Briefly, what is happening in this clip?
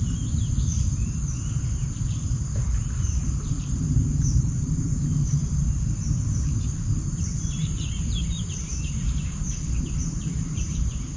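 Rural outdoor ambience: a steady low rumble under a constant high insect drone, with many short bird chirps scattered throughout.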